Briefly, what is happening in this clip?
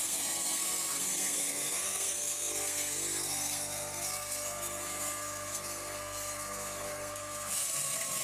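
Electric fodder crusher with a 3 kW, 3000 rpm motor running and shredding dry fodder stalks: a steady whine over a strong hiss of chopped stalks blowing out.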